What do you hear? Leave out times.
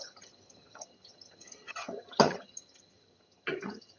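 Salan gravy bubbling as it simmers in a pan.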